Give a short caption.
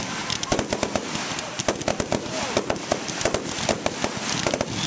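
Fireworks finale: a rapid, unbroken barrage of bangs and crackles from many shells bursting at once.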